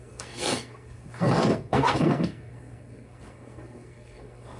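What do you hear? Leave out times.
Handling noise as a cotton T-shirt is laid out on the heat press: a few short rustling knocks.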